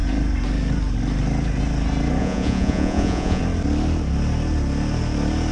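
Dirt bike engine running under changing throttle, its pitch rising and falling over and over as it is ridden along a rough trail.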